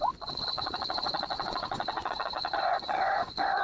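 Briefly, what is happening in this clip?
White-breasted waterhen calling.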